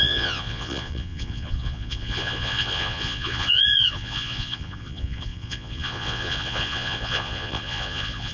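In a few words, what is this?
water splashing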